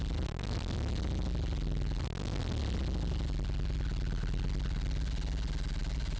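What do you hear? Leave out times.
BMW R18 First Edition's 1800 cc boxer twin running through its stock fishtail exhaust.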